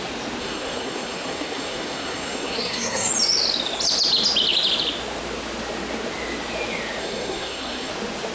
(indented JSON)
{
  "title": "Surjoux, France - Near the river",
  "date": "2017-06-13 20:40:00",
  "description": "At the end of this path, there's a big fall called Le Pain de Sucre. In french it means the sugar bread. It's because there's an enormous concretion like a big piece of sugar. Here the sound is the quiet river near the fall, with discreet birds living near the river.",
  "latitude": "46.02",
  "longitude": "5.81",
  "altitude": "306",
  "timezone": "Europe/Paris"
}